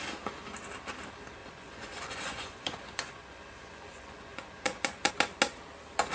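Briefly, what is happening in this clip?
Handling of a grey plastic model-kit sprue and a paper instruction sheet: scattered light clicks, taps and paper rustling.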